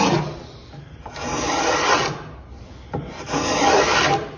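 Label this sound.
spokeshave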